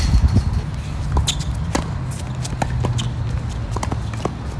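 Tennis rally on an outdoor hard court: sharp pops of racket strings striking the ball and the ball bouncing, mixed with shoe scuffs, over a low steady rumble.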